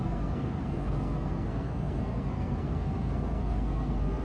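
Steady low mechanical rumble with a faint hum in the background, even and unchanging, of the kind a running engine makes.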